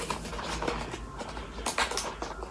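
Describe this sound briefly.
Cardboard box being handled: scattered light taps, clicks and scrapes of the flaps.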